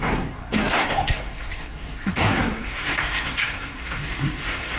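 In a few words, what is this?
motorbike lift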